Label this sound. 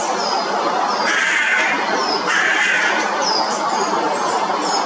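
crow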